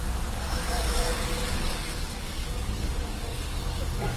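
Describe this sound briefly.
Street ambience.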